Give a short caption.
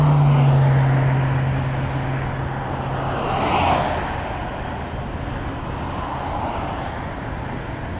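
Union Pacific double-stack intermodal train's well cars rolling past over a bridge, a steady rumble of wheels on rail.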